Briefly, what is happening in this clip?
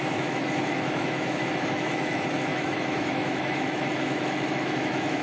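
Pressure washer running steadily: a constant motor-and-pump drone with a few steady tones, over the hiss of the water jet spraying onto a soaked carpet.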